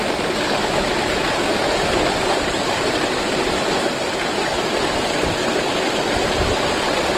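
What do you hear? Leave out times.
Steady rush of flowing river water, an even, unbroken noise.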